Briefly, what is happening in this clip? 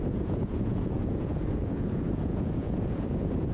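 Steady low rumble of road and wind noise from a car driving along the road.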